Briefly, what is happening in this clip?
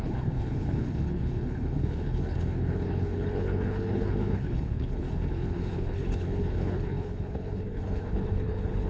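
Motor scooter engine running steadily under way, with a continuous rush of road and wind noise.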